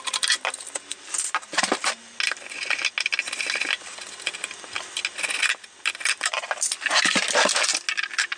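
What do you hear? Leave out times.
Small flat-blade screwdriver working tiny slotted screws out of a metal avionics case: a scattered run of short metallic clicks, scrapes and clinks.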